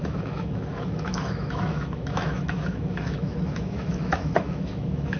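Eating sounds at a table: chewing of a crunchy cucumber salad with scattered small clicks and taps of forks on plates, over a low steady hum.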